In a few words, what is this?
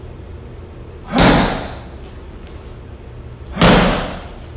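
punch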